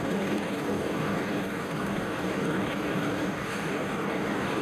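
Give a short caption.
Airbus H130 helicopter starting up on the ramp: the turboshaft whine climbs steadily in pitch as the engine spools up and the rotor gains speed.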